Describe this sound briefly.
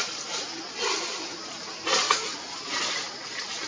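Outdoor ambience: a steady high-pitched hum, with scattered short crackles and rustles.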